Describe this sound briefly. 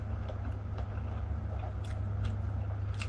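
A man chewing food, with scattered wet mouth clicks and smacks, over a steady low hum.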